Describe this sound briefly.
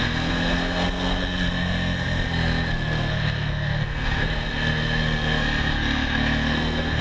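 Onboard sound of an adventure motorcycle's V-twin engine running at road speed. Its pitch slowly rises and falls as the revs change, with steady rushing wind noise over the microphone.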